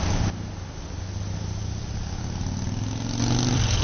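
Steady low engine hum of motor-vehicle traffic. It drops in level about half a second in, then gets suddenly louder near the end.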